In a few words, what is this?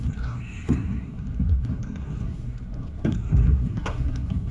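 stream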